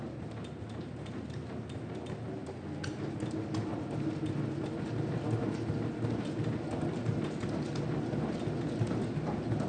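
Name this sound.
treadmill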